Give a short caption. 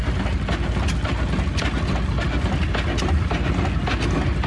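Vintage stationary engines running: a steady low chugging with many sharp ticks scattered through it.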